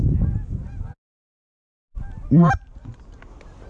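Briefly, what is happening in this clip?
Canada goose honks: four short, loud honks, each sweeping sharply upward in pitch, the third a longer double honk.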